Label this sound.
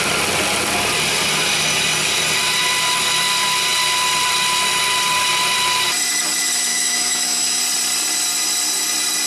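band saw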